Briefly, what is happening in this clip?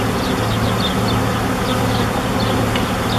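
Many honeybees buzzing around the entrance of a wooden hive: a steady hum.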